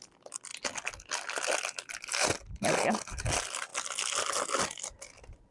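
Packaging crinkling and tearing by hand in irregular bursts as a wrapped item is opened.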